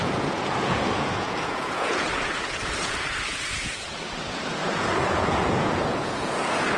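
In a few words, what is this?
waves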